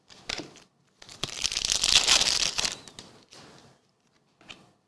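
Glossy chrome trading cards sliding against one another as a stack is flipped through by hand. One long rustling swipe runs for about a second and a half in the middle, with a few light clicks of card edges before and after.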